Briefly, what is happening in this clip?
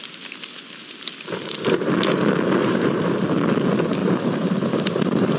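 Steady rain falling, with scattered ticks of single drops.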